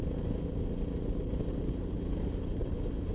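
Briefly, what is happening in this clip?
Suzuki Boulevard cruiser motorcycle engine idling with an even pulsing beat.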